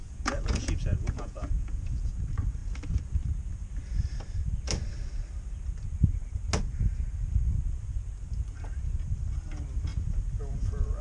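Steady low rumble of wind buffeting an action camera's microphone, with a few sharp clicks and knocks from handling a small caught fish and its hook and tackle, about a half, four and a half and six and a half seconds in.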